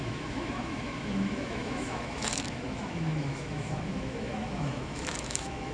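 Plastic food wrapping crinkling in two short bursts, about two and a half seconds in and again near the end, as a packaged bun is handled, over a steady murmur of background voices.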